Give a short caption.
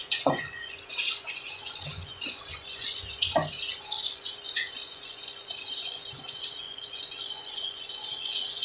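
Battered eggplant strips deep-frying in oil in a wok: a steady crackling sizzle.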